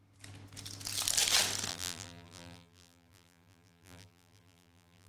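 Foil wrapper of an NBA Hoops trading card pack being torn open and crinkled, a rustling burst lasting about two seconds. A couple of faint clicks of cards being handled come near the end.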